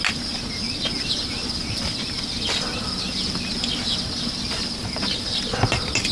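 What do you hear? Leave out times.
Sharp clacks of fired clay bricks being knocked and tapped into place on a mud-mortared brick arch.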